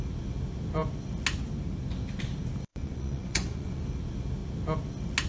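4800 V high-voltage transformer powered up from the mains, humming steadily, with a few sharp clicks and two short rattles. With no load it draws about 5 amperes after a spike above 10, far more than it should: the sign of a faulty transformer.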